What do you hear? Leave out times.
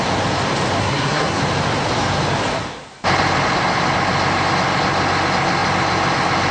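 Fire engine's engine running steadily while pumping, a constant drone.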